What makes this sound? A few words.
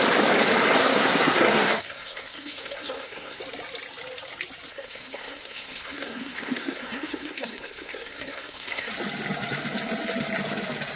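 water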